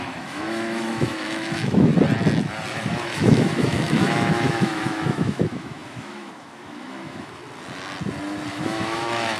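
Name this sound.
stunt kite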